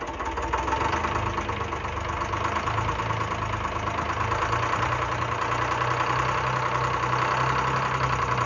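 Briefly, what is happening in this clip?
Crickets chirring faintly.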